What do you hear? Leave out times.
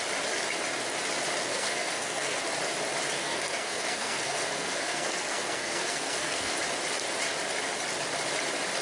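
Chopped onion and garlic frying in olive oil in a nonstick pan, stirred with a spatula: a steady sizzle.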